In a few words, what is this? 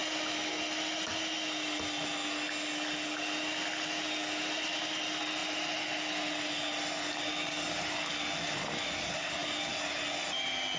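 hand mixer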